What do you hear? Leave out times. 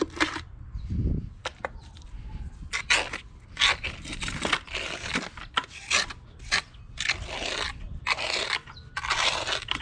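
Small steel trowel scraping and pressing wet quick-setting cement into a patch on a concrete step.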